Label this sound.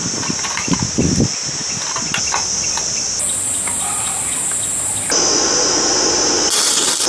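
arc welder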